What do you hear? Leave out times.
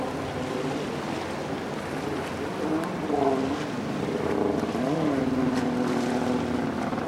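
Motor yacht engines running at speed past the listener, a steady drone that wavers in pitch, over the rush of water and wake.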